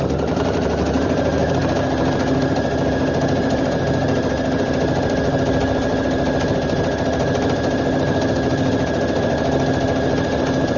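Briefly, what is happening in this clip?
Electric domestic sewing machine running steadily at speed, stitching through layers of water-soluble film.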